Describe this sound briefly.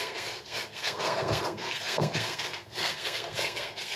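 Wooden spoon stirring sticky popcorn coated in melted marshmallow in a glass bowl: irregular crunching and scraping, with two sharp knocks.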